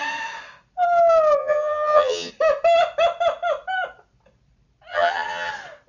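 Women laughing hard: high squealing shrieks, a run of quick ha-ha-ha pulses in the middle, then a long squeal near the end that slides down in pitch.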